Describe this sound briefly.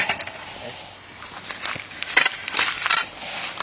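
A steel shovel scraping and scooping hot ash and grit over a slab, burying bread dough in the embers to bake.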